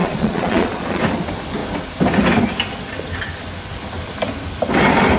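Dry jumbo pasta shells rattling in their cardboard box and clicking as they are taken out and dropped into a pot of water, a few irregular light clicks and rustles.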